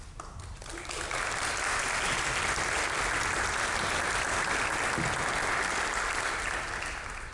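Congregation applauding: a few scattered claps at first, swelling to full applause about a second in, then dying away near the end.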